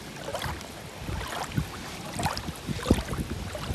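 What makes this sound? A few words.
wind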